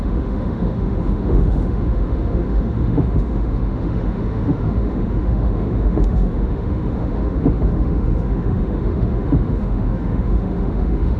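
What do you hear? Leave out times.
Steady low rumble of tyre and engine noise heard inside a car cruising on a freeway.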